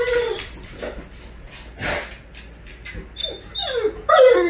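Great Dane whining with excitement at the front door as its owner arrives home. A short falling whine at the start, a brief breathy noise about two seconds in, then near the end a long drawn-out whine, the loudest part, that dips in pitch and rises again.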